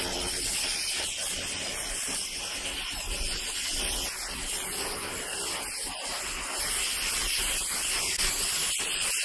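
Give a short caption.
Ryobi 1600 psi electric pressure washer's turbo nozzle blasting water onto asphalt roof shingles, a steady hissing spray that strips off moss.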